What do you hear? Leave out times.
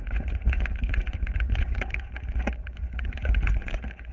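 Mountain bike riding a bumpy dirt forest trail, heard through an action camera mounted on the bike: heavy wind rumble on the microphone with constant rattling and knocking from the bike and tyres over the ground.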